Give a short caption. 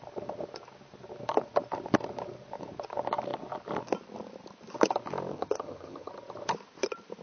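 Soapy toothbrush scrubbing a Suzuki Burgman 400's rear brake caliper to clean it.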